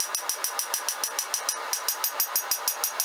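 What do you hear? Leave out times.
A rounding hammer striking red-hot mild-steel flat bar on an anvil in a fast, steady run of blows, the anvil ringing after each one, as the rose petals are spread out thinner.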